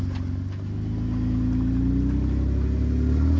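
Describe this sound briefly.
Off-road Jeep engine working under load on a rock climb.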